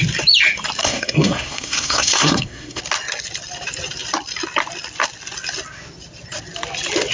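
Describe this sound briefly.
Balls of dry dirt crumbling and crunching between the hands, the crumbs and grit pattering and splashing into a tub of water in irregular crackling bursts.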